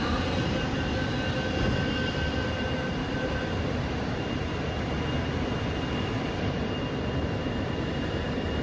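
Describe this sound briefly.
Interior of a Mumbai Metro MRS-1 car (BEML stock, Hitachi SiC inverter drive with permanent-magnet motors) running between stations: a steady rumble of wheels on rail, with faint steady high whines.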